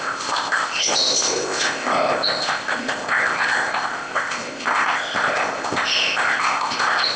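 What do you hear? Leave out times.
Table tennis ball struck back and forth with paddles and bouncing on the table in rallies, a run of sharp, high ticks and pings, with voices murmuring in the background.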